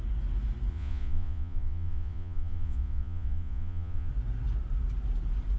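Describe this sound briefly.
Toyota LandCruiser 76 series four-wheel drive driving down a dirt forest track, heard from inside the cab: a steady engine and tyre rumble with a few faint knocks.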